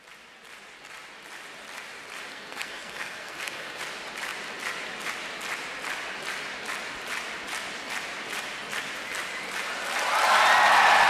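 Recorded crowd applause fading in from silence and growing steadily louder, with voices rising over it near the end.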